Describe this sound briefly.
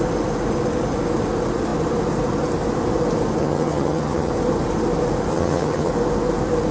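Steady airliner cabin noise.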